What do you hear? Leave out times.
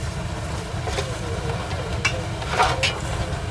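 Perforated metal ladle stirring lumps of jaggery in water in an aluminium pot to dissolve them into syrup, with a few sharp knocks of the ladle against the pot.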